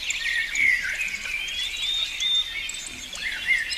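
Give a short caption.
Several songbirds singing and chirping over one another in a busy, continuous chorus.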